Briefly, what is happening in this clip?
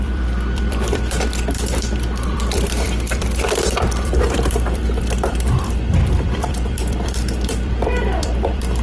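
Clear plastic wrapping crinkling and crackling as it is handled and pulled around an RC car body, with irregular sharp crackles.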